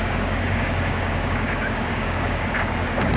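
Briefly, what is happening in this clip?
Light touring aircraft's engine droning steadily, heard from inside the cockpit.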